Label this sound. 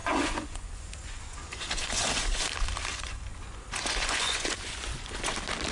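plastic bag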